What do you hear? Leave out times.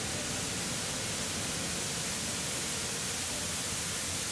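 Steady hiss of steam escaping from the Southern Railway Merchant Navy class 4-6-2 steam locomotive 35018 'British India Line' as it rolls in slowly.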